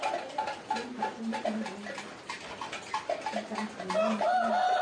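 Chickens calling: a run of short clucking notes, then a rooster crowing about four seconds in, the loudest sound.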